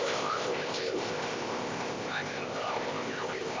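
A pack of dirt-track Sportsman race cars running at speed, their engines blending into a loud, continuous drone. Individual engine notes rise and fall as cars pass and lift for the turns.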